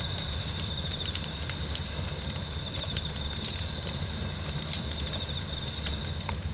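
Crickets chirping steadily in a night field, over a low steady rumble.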